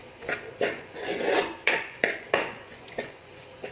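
Metal spoon scraping and stirring thick spice masala in an earthenware clay pot (manchatti), in about eight quick, irregular strokes. The chilli and coriander powders are being roasted on low flame until their raw taste goes.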